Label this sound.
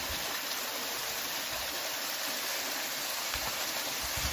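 livestock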